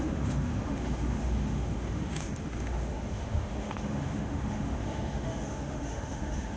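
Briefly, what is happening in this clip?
Footsteps crunching through dry fallen leaves and twigs.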